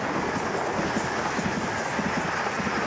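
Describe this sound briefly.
Siemens Desiro electric multiple unit passing close by at speed: a steady loud wheel-and-rail noise with a quick regular clicking of wheels over rail joints.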